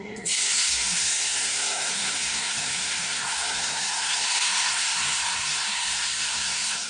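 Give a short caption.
Whole bata fish deep-frying in a kadai of hot oil.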